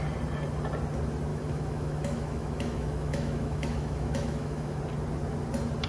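Steady low hum of ship's engine-room machinery running, with a few sharp light clicks scattered through the second half.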